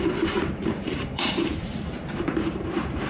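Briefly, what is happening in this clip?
Hard plastic parts of a humidifier clicking and knocking as they are handled and the water tank is set onto the base.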